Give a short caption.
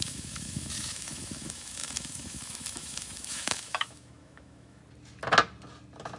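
Garlic butter and king crab legs sizzling on a charcoal kettle grill, with scattered crackles and pops.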